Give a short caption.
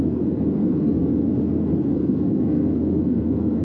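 Steady cabin noise of a Boeing 737-800 in flight, heard from inside the cabin: an even low rumble of airflow and CFM56-7B turbofan engines, with no change in pitch or level.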